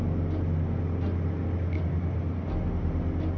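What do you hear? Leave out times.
A 1952 Cessna 170B's 180-horsepower piston engine and propeller at high power during a takeoff run, heard from the cockpit as a loud, low, steady drone.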